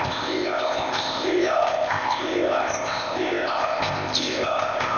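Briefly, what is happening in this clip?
A basketball bouncing on a hardwood gym floor during play, repeated dribbles and impacts among people's voices in a large echoing hall.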